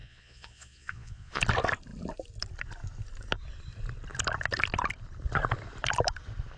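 Sea water sloshing and splashing against a camera held at the surface, in irregular splashes over a steady low rumble of small waves.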